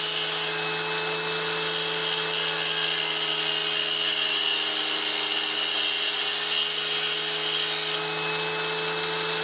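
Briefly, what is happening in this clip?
Bench-top power saw motor running steadily with a constant hum and whine while a small piece of petrified rock is pressed against its spinning blade and ground to shape.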